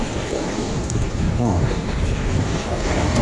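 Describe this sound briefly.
Wind buffeting the microphone over sea waves washing and splashing against the concrete blocks of a breakwater, steady throughout.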